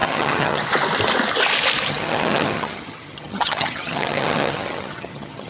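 Sea water washing and splashing against a small boat's hull, swelling up twice, with a few sharp splashes in the first swell.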